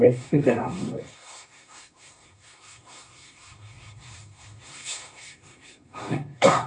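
A cloth wiping chalk off a blackboard in repeated rubbing strokes. A short cough from the man comes about half a second in, and another short vocal sound just before the end.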